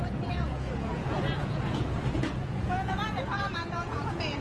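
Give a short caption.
Busy street-market ambience: several people talking in the background over a steady low hum of motor traffic.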